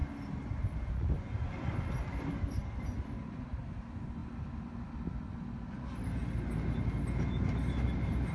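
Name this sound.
excavator engine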